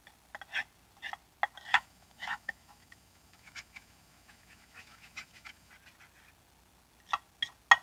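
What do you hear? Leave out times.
A metal utensil scraping and tapping on a ceramic plate, knocking a butter-and-flour paste off into a skillet: irregular light clicks and scrapes.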